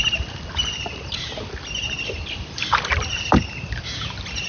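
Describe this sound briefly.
Canoe being paddled on a river.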